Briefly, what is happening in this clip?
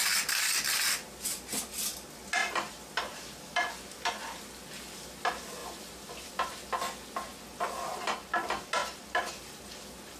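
Hand-cranked pepper mill grinding black peppercorns.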